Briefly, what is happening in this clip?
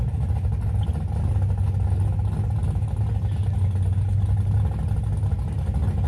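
Drag cars' engines idling, among them a Ford Mustang SVT Cobra's V8, a loud, steady, choppy low rumble.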